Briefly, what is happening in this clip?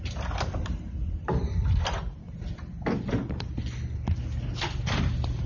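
Handling noise from a handheld phone: irregular knocks and rubbing against the microphone over a low rumble.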